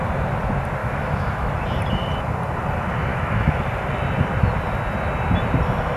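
Jet engines of a Boeing 757 airliner taxiing at low thrust: a steady rushing hum with an uneven low rumble underneath.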